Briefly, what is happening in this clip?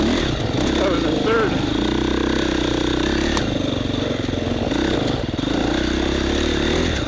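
Husqvarna dirt bike engine running close and loud, its revs rising and falling as the throttle works along a tight trail, with occasional knocks and rattles from the bike over rough ground.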